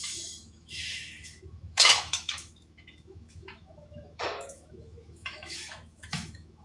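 Hand tools clinking and scraping against metal under a car's transmission: a string of short clinks and scrapes, the sharpest about two seconds in, with brief hissy rasps in between.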